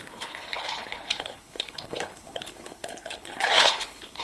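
Close-miked eating sounds: soft chewing and wet mouth clicks, then a louder sip from a cup about three and a half seconds in.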